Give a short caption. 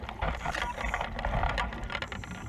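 Underwater sound picked up through a GoPro housing: a low muffled rumble of water movement with many scattered crackling clicks.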